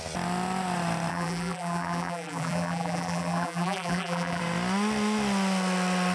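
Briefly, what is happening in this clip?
Gasoline chainsaw cutting into a western red cedar log, its engine revving and sagging over and over as the chain bites into the wood and eases off.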